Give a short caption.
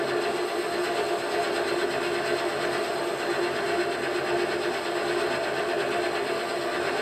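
Metal lathe turning in reverse while a parting tool cuts fin grooves into a cast iron cylinder: a steady machine hum with the noise of the cut, smooth and free of chatter now that the vibration has gone.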